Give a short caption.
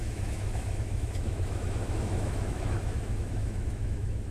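Wind rumbling on the microphone over sea waves washing at the shore.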